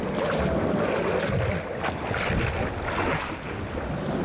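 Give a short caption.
Sea water sloshing and splashing around a surfboard close to the microphone as the surfer paddles, with wind buffeting the microphone.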